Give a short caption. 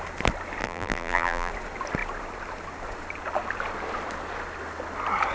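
Sea water sloshing and splashing around a camera held at the water's surface.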